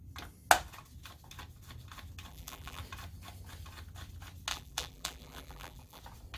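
Scattered small clicks, ticks and light scraping of plastic and metal parts being handled and fitted inside an opened DLP projector chassis, with one sharper click about half a second in, over a low steady hum.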